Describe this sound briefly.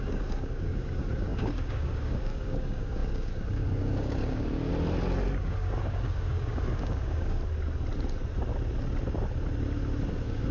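Engine of a moving vehicle under heavy wind rumble on the microphone.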